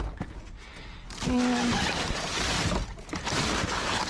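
Junk being shifted and tossed around in a dumpster: a thump at the start, then clattering and scraping of debris from about one and a half seconds in, with a brief squeal of something being dragged.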